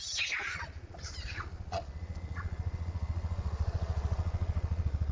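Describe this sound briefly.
Rhesus macaques calling: a few short squeals.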